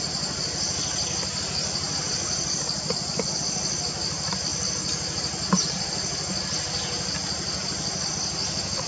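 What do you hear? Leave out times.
Steady high-pitched buzzing of a forest insect chorus, continuous with a regular pulse in it.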